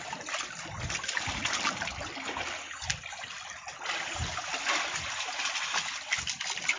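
Sea water washing and splashing against the side of a wooden outrigger fishing boat's hull, a steady rushing hiss with small scattered splashes.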